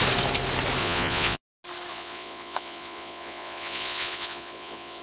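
A loud, even hiss cuts off abruptly about one and a half seconds in. After a moment of dead silence comes a faint, steady electrical hum with several fixed high tones.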